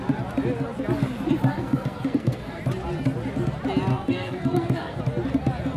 Salvador, Bahia, Brazil - Marijuana March Ambience 2
The ambience before a legalise marijuana march in Salvador, Brazil